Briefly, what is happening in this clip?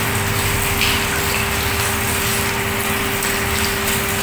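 Steady spray of water from a handheld shower head onto a person's hair, splashing into a salon shampoo basin as fingers work through the wet hair.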